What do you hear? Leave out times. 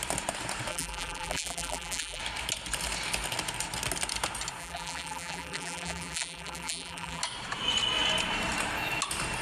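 Irregular small clicks and rattles of plastic parts as the central dashboard air vent of a BMW 5 Series F10 is worked apart with a small screwdriver and handled, over a faint steady hum.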